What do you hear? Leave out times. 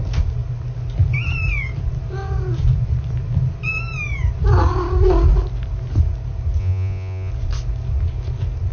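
Kittens meowing.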